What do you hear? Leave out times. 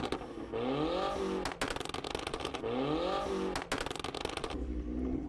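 A car engine revving hard several times, each rev a quick sweep up in pitch.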